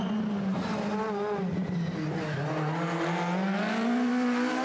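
Rally car engine revving hard as the car approaches along the street, its pitch dipping, then climbing steadily and dropping suddenly near the end.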